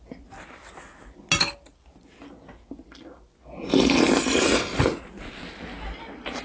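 A spoon clinks against a ceramic soup bowl about a second in. About three and a half seconds in comes a loud, noisy slurp of cabbage soup taken from the spoon, lasting about a second, followed by faint rustling of a paper napkin.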